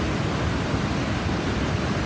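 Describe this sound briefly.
Steady roar of the Mekong's white water pouring over the Khone Phapheng falls and rapids: a dense, even rush with no rhythm.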